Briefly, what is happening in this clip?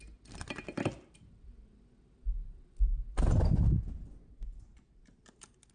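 European goldfinch bathing in a shallow stainless steel dish, splashing water in short bursts.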